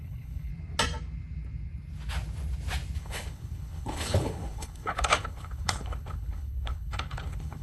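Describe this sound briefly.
Light clicks, taps and rustling of bolts being fitted by gloved hands into the motor mounts.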